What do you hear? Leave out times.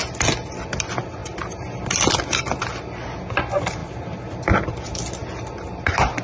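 Dry onion skin being peeled and torn off by hand, with irregular papery rustles and crackles.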